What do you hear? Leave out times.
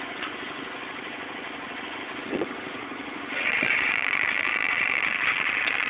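Honda FourTrax 300 ATV's single-cylinder four-stroke engine running under way on a rough trail, with scattered short knocks.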